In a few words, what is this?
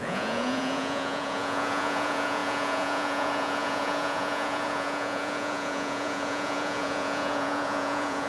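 vacuum cleaner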